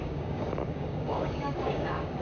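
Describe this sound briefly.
ET122 diesel railcar running on the rails, heard from inside.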